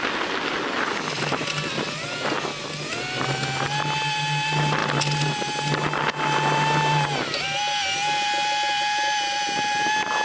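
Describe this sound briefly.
Tractor and tractor-drawn peanut combine running, with a steady machine whine over a low hum.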